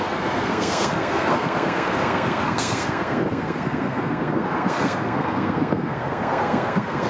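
Jet airliner engine noise, a steady rumble, with wind buffeting the microphone and short high hisses about every two seconds.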